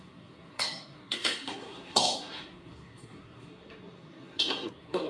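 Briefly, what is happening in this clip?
Steel spoon clinking and scraping against aluminium cookware as washed rice is scraped from a bowl into a pot of boiling water and stirred.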